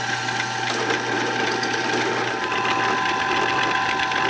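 Benchtop drill press running steadily, its bit drilling and then chamfering holes in a stainless steel Damascus knife tang. A low hum drops out about two and a half seconds in.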